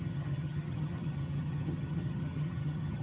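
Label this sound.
knife chopping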